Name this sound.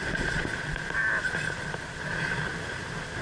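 fishing tackle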